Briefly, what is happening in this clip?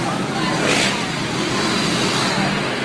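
Several four-stroke dirt bike engines running and revving in a race, mixed with crowd voices throughout.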